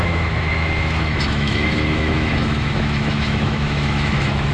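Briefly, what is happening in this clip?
Off-road vehicle's engine running under way at mostly steady revs over a steady hiss. The revs ease off and pick up a few times.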